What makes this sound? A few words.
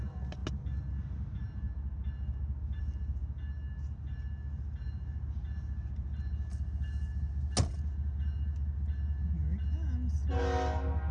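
train horn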